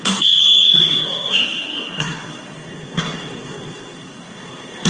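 A volleyball is struck, then a referee's whistle is blown in one long steady blast of about a second and a half, dropping in pitch as it fades. After it the ball knocks on the hardwood floor a few times, with a sharper knock near the end, each one echoing in the large gym.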